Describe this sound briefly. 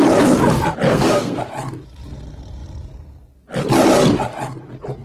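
The Metro-Goldwyn-Mayer logo lion roar.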